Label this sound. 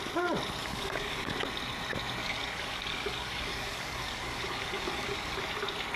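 water tap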